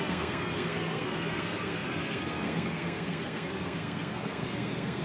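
Steady hum of road traffic from passing engines and tyres, with short high chirps from small birds now and then, most of them in the second half.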